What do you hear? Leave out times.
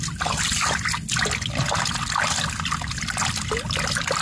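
Pig intestines being swished and rubbed by hand in shallow pond water.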